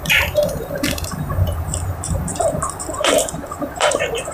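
Plastic pump of a Lifebuoy hand sanitizer bottle being pressed to dispense gel into a palm: a few faint clicks, the loudest about three seconds in.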